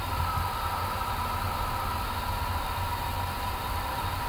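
Steady cockpit noise of an Airbus A350 taxiing: a low rumble with a faint, steady whine above it.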